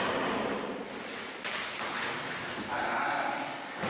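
A body hitting the padded practice mat as the thrown partner takes a breakfall (ukemi): one loud thud right at the start, followed by softer bumps and movement on the mat as the throw is repeated.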